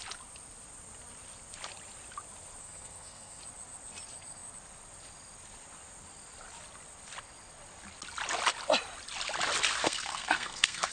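Splashing, squelching and rustling as a person moves through wet grass and shallow muddy water, starting about eight seconds in and getting louder; before that only quiet field ambience with faint ticks.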